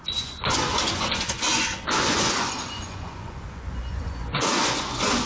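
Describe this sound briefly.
Tall metal street pole crashing down onto the road.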